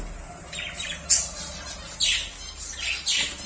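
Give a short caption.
A group of budgerigars chattering in a cage.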